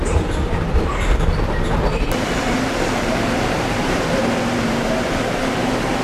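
Seoul Subway Line 1 electric train: inside the car it rumbles, with regular clicks of the wheels running over the track. About two seconds in, it changes to the train heard from the platform as it pulls away, its motors whining and rising in pitch as it speeds up.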